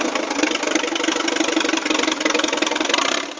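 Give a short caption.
Restored 1951 Case D tractor's four-cylinder engine running at a steady pace as the tractor is driven.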